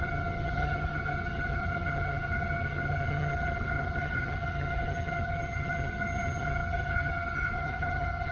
Jung Li City, Taoyuan - Level crossing
Level crossing, Train traveling through, Sony PCM D50 + Soundman OKM II